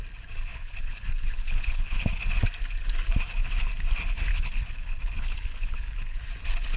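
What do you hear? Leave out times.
Mountain bike descending a rough, rocky trail: tyres crunching over loose stone and the bike rattling, with frequent sharp knocks as it hits rocks. Wind rumbles steadily on the microphone.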